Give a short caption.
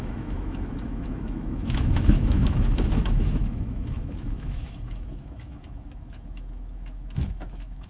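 Cabin sound of a 1973 Mercedes-Benz 450SEL's 4.5-litre V8 and road noise while driving.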